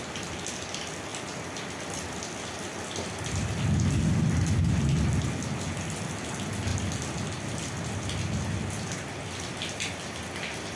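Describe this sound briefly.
Heavy rain falling steadily and splashing on wet ground, with many sharp drop ticks.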